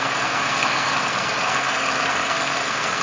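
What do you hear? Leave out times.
John Deere 4230 tractor's 6404 six-cylinder diesel engine running steadily.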